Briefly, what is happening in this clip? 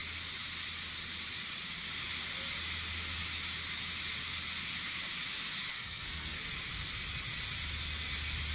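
Insects calling: a high, steady buzz together with a fast, pulsed cricket-like trill.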